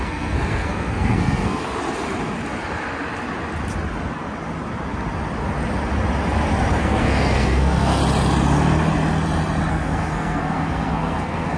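City road traffic: cars driving past on a multi-lane street. One vehicle passes closer about six and a half seconds in, swelling louder with a low engine hum, then fades.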